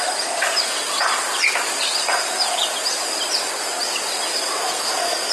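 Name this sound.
nestling birds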